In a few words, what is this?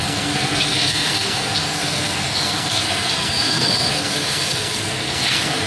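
water tap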